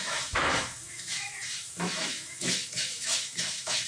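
A single knock about half a second in, then soft scattered clicks and scrapes: kitchenware and grains being handled at a pot of bulgur being toasted on the stove.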